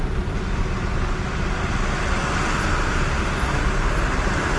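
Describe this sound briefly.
A car driving along a road: a steady low engine and road rumble, with a rushing hiss that swells and fades several times.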